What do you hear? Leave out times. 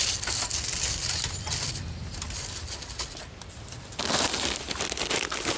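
A clear plastic bag crinkling and rustling as it is handled, in several bouts of crackling.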